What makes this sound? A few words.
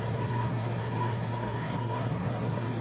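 engine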